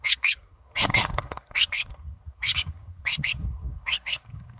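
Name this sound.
bulbul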